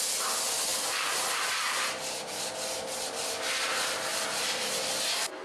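Sanding on a car's body panel: a loud, rasping hiss in uneven strokes, stopping suddenly near the end.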